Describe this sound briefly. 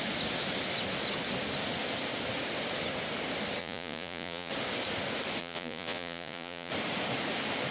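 Steady rushing noise of a storm.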